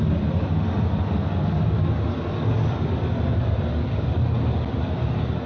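Escalator running: a steady low mechanical rumble from the moving steps and drive, heard while riding it.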